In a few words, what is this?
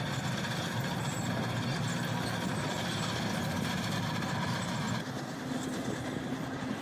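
diesel engine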